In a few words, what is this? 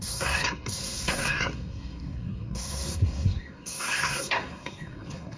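paint sprayer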